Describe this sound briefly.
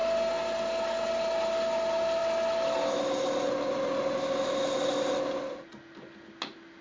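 Power tools cutting and shaping a scrap block of solid polyethylene into a replacement bandsaw pulley, in a run of short takes: a steady machine tone that shifts pitch from take to take.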